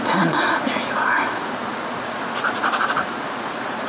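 A brief faint voice at the start, then a short run of quick scratchy writing strokes about three seconds in, as a page number is corrected on the slide; otherwise near silence.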